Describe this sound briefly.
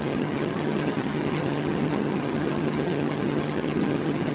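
Steady low mechanical hum and rumble.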